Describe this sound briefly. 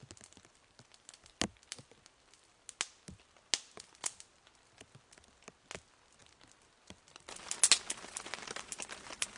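Small campfire of split kindling crackling, with sharp irregular pops and snaps.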